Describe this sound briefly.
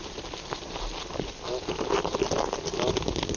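Soil recorded from below ground.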